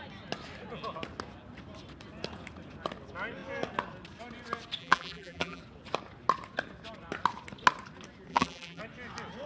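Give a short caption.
Pickleball paddles striking plastic balls: many sharp pops at irregular intervals, some with a brief hollow ring, over indistinct voices of players.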